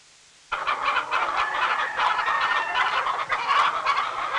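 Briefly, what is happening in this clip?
A dense chorus of many overlapping gobbling, fowl-like calls.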